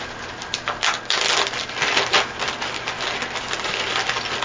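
Small clear plastic bag being handled and pulled open, crinkling with a run of irregular crackles and clicks, busiest from about one to two and a half seconds in.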